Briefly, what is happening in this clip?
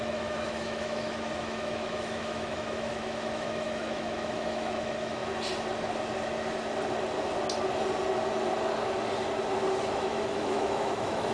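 Interior running noise of a Kawasaki C151 MRT train with Mitsubishi GTO chopper propulsion: a steady rumble with several held tones, the higher ones drifting slightly in pitch.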